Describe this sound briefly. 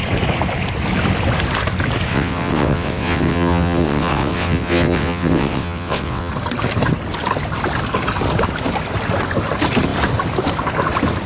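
Wind buffeting the microphone and choppy water splashing against the hull of a Hobie sailing kayak under way, with a few sharp slaps or knocks.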